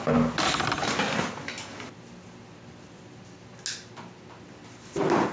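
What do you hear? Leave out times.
Household objects being handled.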